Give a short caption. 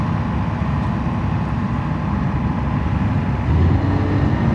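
Heavy diesel engines of a Komatsu PC800LC hydraulic excavator and dump trucks working, the engine pitch rising and falling as the machines take load.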